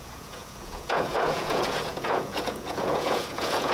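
A utensil stirring and scraping liquid around a disposable aluminium foil pan, working the drippings off the bottom with broth and vinegar to deglaze it. Quiet for about the first second, then a run of irregular scraping and sloshing strokes.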